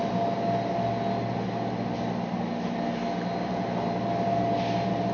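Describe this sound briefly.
Steady drone of running bakery machinery, a low hum with a constant whine on top, like fans or ventilation.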